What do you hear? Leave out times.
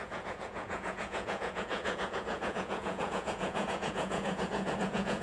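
Steam locomotive and its train approaching and running past.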